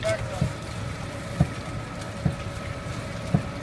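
Winch and tow vehicle engine running steadily with a whine, hauling a wrecked car out of a canal on a cable, with a short low knock about once a second.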